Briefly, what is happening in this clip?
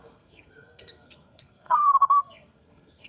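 Zebra dove (local perkutut) calling.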